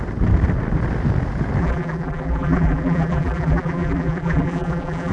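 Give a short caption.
Wind buffeting the microphone in a steady low rumbling rush, over the wash of choppy water.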